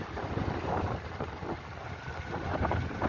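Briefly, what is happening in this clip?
Wind buffeting the microphone of a moving vehicle, over a low road rumble, rising and falling in gusts.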